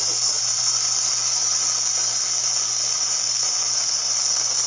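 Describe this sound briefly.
Electric arc welding on a steel sprayer wheel: the arc's steady, even hiss, which starts and cuts off abruptly, over a constant low hum.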